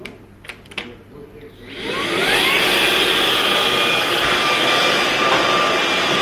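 A few light plastic clicks as a cordless stick vacuum is handled. About two seconds in, its motor spins up with a rising whine and then runs steadily, a high whine over a loud rush of air.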